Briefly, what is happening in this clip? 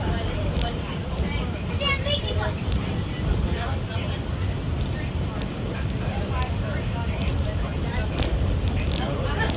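Cabin noise of a moving Walt Disney World Mark VI monorail: a steady low rumble from the running train, with indistinct passenger chatter over it.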